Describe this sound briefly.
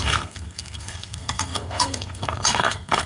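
Scattered light clinks and taps against steel bowls and plates as boiled potato is mashed and mixed by hand in a steel bowl.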